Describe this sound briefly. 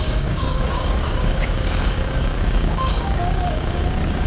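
Steady, unbroken high-pitched chorus of forest insects such as crickets or cicadas, with a faint low rumble underneath.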